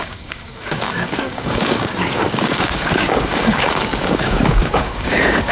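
Irregular crunching and crackling of footsteps and movement over dry leaf litter, sticks and dirt, growing busier after about a second and a half.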